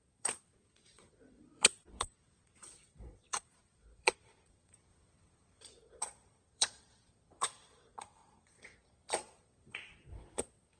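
Clear homemade no-glue slime being poked and pressed by fingers, making sharp, crisp sticky clicks and pops at an irregular pace of a little more than one a second.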